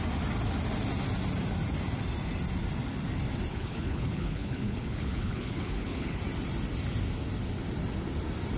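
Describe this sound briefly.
Italian FS E656 electric locomotive and its train of vintage centoporte carriages rolling slowly past along the platform: a steady rumble of wheels on rail. It builds as the locomotive comes by, holds while the carriages pass, and fades as the train draws away.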